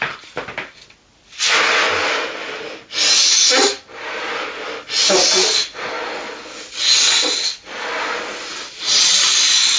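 Deep breaths drawn in and blown back out of a balloon of nitrous oxide (laughing gas): a run of hissing rushes of air, one every second or two, with a couple of short falling squeaks.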